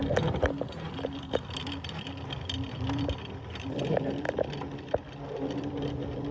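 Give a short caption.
Autonomous athletic-field line-marking robot running on grass while spraying paint: a low machine hum that cuts in and out in short pulses over a steady hiss.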